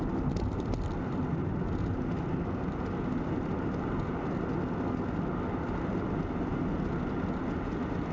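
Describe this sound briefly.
Steady road noise inside a car driving at highway speed: tyres on pavement and the engine running, with a low steady hum.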